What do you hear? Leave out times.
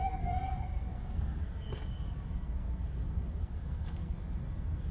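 An emergency vehicle siren wailing.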